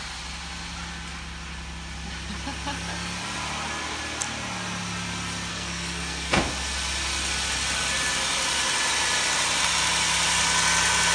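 The 3.8 V6 of a 2008 Chrysler Town and Country idling steadily, just after a new alternator and serpentine belt have been fitted. There is a single sharp knock about 6.5 s in. Toward the end the sound grows louder, with a faint high whine and hiss.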